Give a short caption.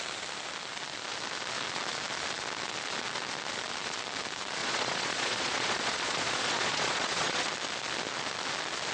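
Steady heavy rain falling, an even hiss of rain on leaves and ground.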